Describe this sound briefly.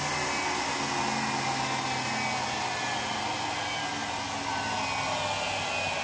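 Electric-motor-driven ignition test rig spinning a Kawasaki KH400 pickup back plate at high speed.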